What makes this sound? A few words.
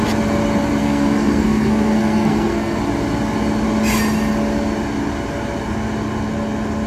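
rail maintenance vehicle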